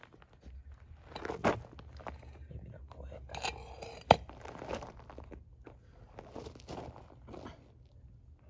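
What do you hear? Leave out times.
Footsteps crunching irregularly on loose gravel, with a few sharper knocks and clicks among them.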